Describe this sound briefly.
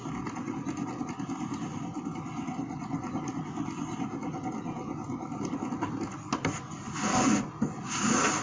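Colored pencil shading on sketchbook paper.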